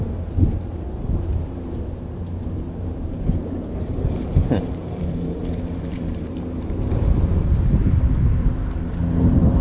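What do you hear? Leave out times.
Wind buffeting the microphone of a body-worn action camera as a low, steady rumble, with a few short knocks and rustles from handling.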